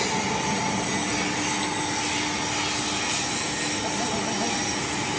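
Animal-feed pellet mill running under load as mash is fed into its hopper, a steady mechanical drone with a constant whine.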